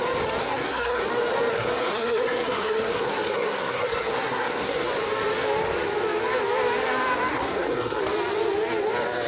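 Engines of several autocross sprint cars racing on a dirt track: a mix of engine notes rising and falling as the drivers rev and lift.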